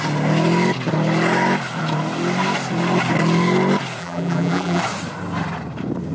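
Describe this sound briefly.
Subaru's boxer engine revving hard in repeated rising surges while the car spins doughnuts in snow.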